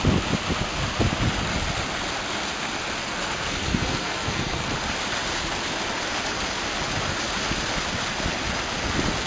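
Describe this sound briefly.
A mountain river rushing steadily.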